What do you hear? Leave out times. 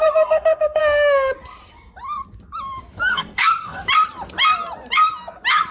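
A litter of six-week-old North American Mastiff puppies whining and yelping together in many overlapping high cries.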